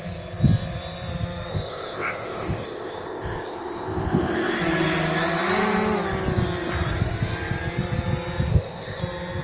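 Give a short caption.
HobbyKing Quanum Spider 700 multirotor drone in flight: its propellers give a buzzing whine whose pitch wavers up and down with the throttle.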